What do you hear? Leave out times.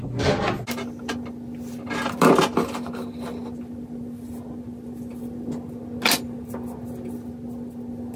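Handling noise from a flat iron being worked through hair.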